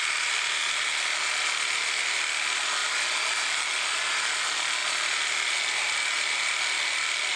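Theragun percussive massage gun running at its default speed: a loud, steady mechanical buzz with a high whine that holds unchanged.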